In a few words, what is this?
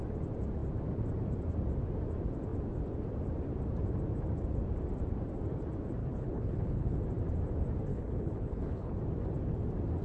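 background noise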